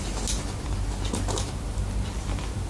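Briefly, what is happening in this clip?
Scissors snipping through the seal stickers on a cardboard phone box, with small clicks from handling the box.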